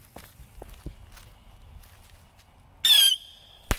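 Whistling bottle rocket with report: faint fuse crackle, then about three seconds in a brief, loud wavering whistle as it launches, and just before the end a single sharp bang as the report goes off.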